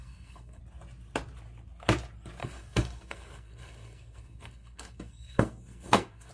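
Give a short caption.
Red silicone mold being flexed and rubbed as cast Ultracal 30 plaster hearts are pushed out of it, with scattered sharp knocks as the hard hearts are set down on a countertop.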